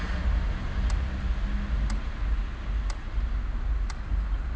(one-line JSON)
{"title": "cologne, aachenerstrasse - moltkestrasse - ampelanlage", "date": "2008-09-05 16:32:00", "description": "nachmittags an ampelanlage - stereophones klicken im strassenverkehr\nsoundmap nrw - social ambiences - sound in public spaces - in & outdoor nearfield recordings", "latitude": "50.94", "longitude": "6.93", "altitude": "53", "timezone": "Europe/Berlin"}